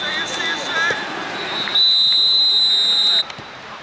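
Referee's whistle: one long, loud steady blast starting about halfway through and cutting off sharply about a second and a half later, after shouts from players.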